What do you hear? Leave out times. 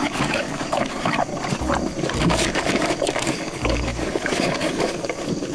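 Horses grazing and eating from a hand: an irregular run of short crunching clicks and rustles from grass being torn and chewed.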